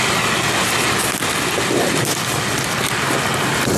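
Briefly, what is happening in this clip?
Ground beef sizzling in a cast iron skillet over campfire coals: a steady hiss with a few sharp crackles.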